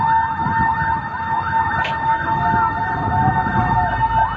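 Emergency-vehicle sirens sounding together: a fast yelping siren sweeping upward several times a second over a steady held siren tone. A brief click about two seconds in.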